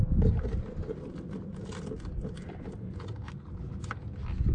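Scattered small plastic clicks and taps as hands fit a wiring connector onto a new ignition coil, over a low background rumble.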